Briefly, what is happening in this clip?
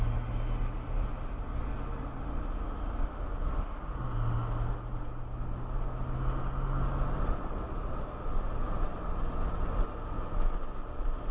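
Steady rumble and road noise of a car driving at speed, heard from inside the car, with a low hum that swells and fades a few times.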